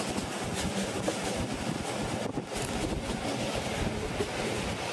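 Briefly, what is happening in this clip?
Bernina Railway train running, heard from inside a carriage: steady rumble and clatter of wheels on the track.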